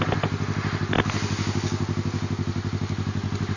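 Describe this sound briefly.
Yamaha MT-25 motorcycle's 249 cc parallel-twin engine idling steadily with an even, fast pulse, with a few light clicks over it.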